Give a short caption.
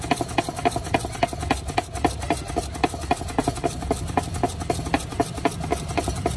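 Electric drink mixer running steadily, its spindle whipping a green drink in a stainless-steel cup.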